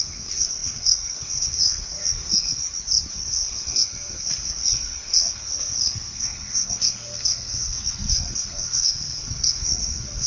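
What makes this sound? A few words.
insect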